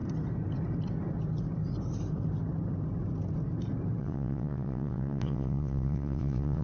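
Steady low rumble of a moving car's engine and tyres heard from inside the cabin, with one sharp click about five seconds in.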